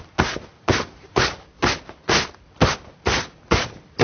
Beating Carpet Rug Cleaning Hard Pack
Beat, field-recording, Fabric, Carpet, tempo, Hard, Beating, Clothes, Desert, Pack, Cotton, Sample, Fast, Indoors, Washing, Dust, Hot, Drum, Drying, Rug, Cleaning, Kitchen, Dry, Garden